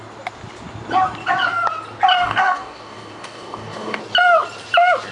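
A beagle bays on a rabbit's scent trail, giving several short bursts of high, yelping bays. The last two bursts, near the end, are the loudest.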